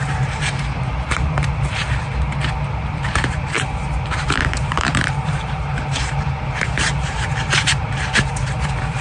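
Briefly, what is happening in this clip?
Old stitching being picked and pulled out of a leather boot's welt with a pointed pick.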